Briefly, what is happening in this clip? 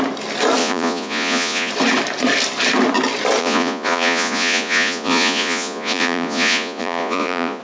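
Steel ladle stirring and scraping dry-roasting dal, peanuts and dried red chillies around an aluminium kadai.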